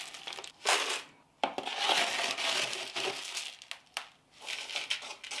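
Loose pon mineral grains in a plastic tub and pot, scooped with a plastic scoop and poured, making a gritty rattling in three loud bursts with short pauses between them. Described as so loud it drowns out talking.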